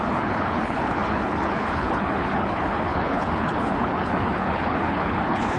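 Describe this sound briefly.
Airbus H135 twin-turbine helicopter running on the ground during start-up: a loud, steady rushing engine noise that does not change.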